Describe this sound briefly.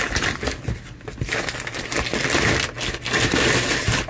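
Plastic poly mailer bag crinkling and rustling as it is pulled open and a cardboard box is drawn out of it, with some tearing of the plastic.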